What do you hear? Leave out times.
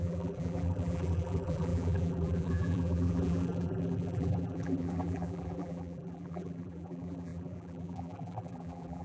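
The small motor of a homemade miniature tractor running with a steady hum as it tows a trailer loaded with peanuts.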